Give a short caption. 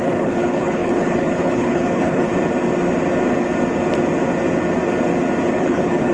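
Electric commuter trains standing at a station, their onboard equipment humming steadily, with a couple of steady tones running through the noise.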